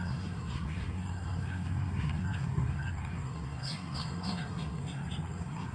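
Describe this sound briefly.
Wild birds calling in a wetland.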